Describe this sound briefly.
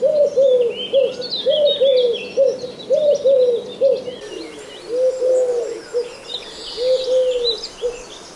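Eurasian collared doves cooing, the persistent three-note coo repeated over and over, with other small birds chirping faintly and high above.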